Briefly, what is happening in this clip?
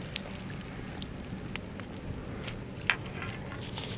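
Water sloshing and dripping, with a few short splashes and clicks, as a largemouth bass is scooped up in a landing net; a steady low hum runs underneath.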